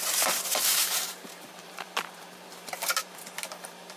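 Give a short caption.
Unboxing handling noise in irregular bursts.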